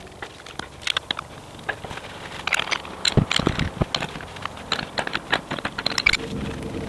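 Two metal pipe wrenches clicking and clanking on a threaded water-line adapter as their jaws are set and the fitting is tightened. Irregular sharp clicks throughout, the sharpest knocks about half a second in and again near the end.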